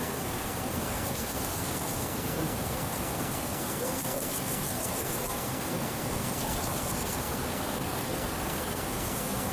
Unnamed Road, Sic, Romania - Resting on the grass on a summer day
Recording made while sitting on the grass in the summer in a small village in Transylvania.